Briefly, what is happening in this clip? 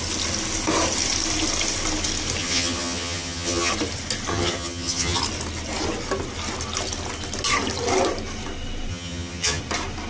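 Thickened milk being poured in a steady stream into a hot aluminium pot of grated carrots fried in ghee.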